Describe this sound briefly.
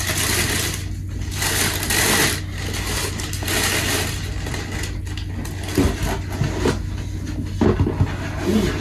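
Tissue paper rustling and crinkling as it is handled inside a cardboard shoebox, with intermittent scrapes and a few sharp knocks of the box and shoe. A steady low hum runs underneath.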